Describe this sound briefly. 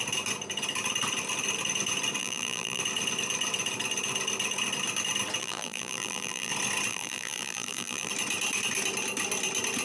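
Small wire whisk beating instant coffee, sugar and water by hand in a ceramic bowl to whip dalgona coffee.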